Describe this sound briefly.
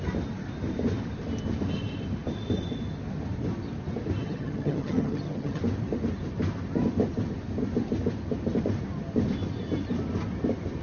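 LHB passenger coaches rolling past on an arriving train, wheels clattering steadily over the track with a low rumble.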